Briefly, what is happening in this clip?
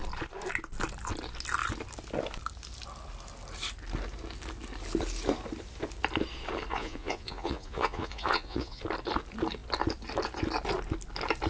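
Close-miked eating: a person chewing and biting food, with irregular crunching and wet mouth sounds.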